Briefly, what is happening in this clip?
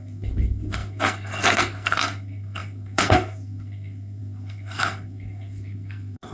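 A cat digging with its paws in a box of cardboard jigsaw puzzle pieces: irregular scraping and rattling of the pieces over a steady low hum.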